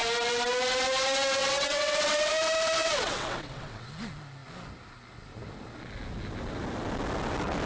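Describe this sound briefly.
FPV racing quadcopter's motors whining, heard from the onboard camera with heavy wind rush. The pitch climbs steadily as the throttle comes up.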